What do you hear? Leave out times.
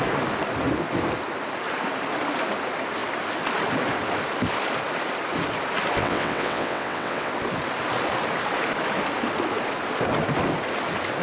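Rushing whitewater of a river rapid around a canoe: a loud, steady roar of churning water, with a few short, sharper hits now and then.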